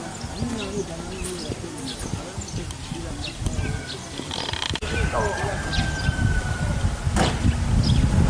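Outdoor village ambience: faint distant voices and scattered bird chirps, with a low wind rumble on the microphone that grows near the end.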